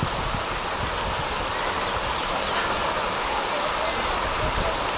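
Pond fountain jet spraying water that falls back onto the pond surface: a steady hiss and splash of falling water.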